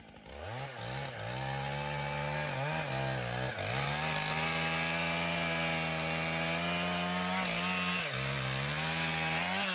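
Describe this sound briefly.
Stihl chainsaw cutting into a large maple stump. The engine runs at high revs, its pitch dipping and recovering as the chain bites into the wood.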